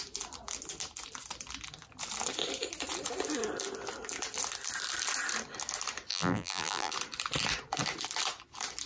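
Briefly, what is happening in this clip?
Foil wrapper of a Pokémon Brilliant Stars booster pack crinkling as it is torn open and the cards are handled.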